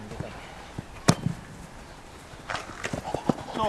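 A football kicked once with a sharp thud about a second in, followed later by a lighter knock.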